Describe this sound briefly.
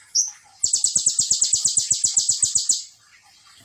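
Male Van Hasselt's sunbird (kolibri ninja) singing.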